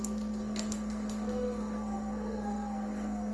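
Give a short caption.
A few faint, sharp clicks of a computer mouse as a web page link is clicked, over a steady low electrical hum.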